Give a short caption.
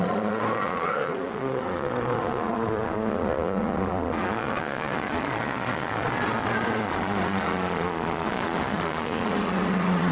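BMW M2 Competition's twin-turbo straight-six running through an aftermarket PCW exhaust with its valves coded shut and burbles off. The engine note rises as the car accelerates away. After two abrupt changes in the sound, further drive-bys follow, with the note falling and rising again.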